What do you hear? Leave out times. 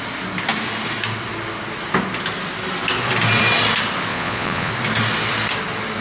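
Phanstar single-system, 52-inch computerized flat knitting machine for collars, running as its carriage travels across the needle bed. It makes a steady mechanical clatter with frequent sharp clicks and a few longer swells of noise.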